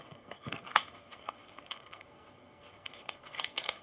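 Small white cardboard vape box being opened by hand: one sharp click about a second in and a few faint taps, then a run of short clicks and rustling near the end as the contents are slid out of the box.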